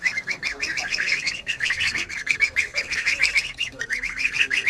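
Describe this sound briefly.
A few domestic white geese honking over and over, rapid calls following one another with only brief pauses.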